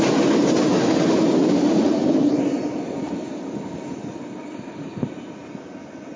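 Freight train of oil tank cars rolling past close by, a dense rumble of wheels on rail, which fades away from about two and a half seconds in as the train recedes. A single short knock about five seconds in.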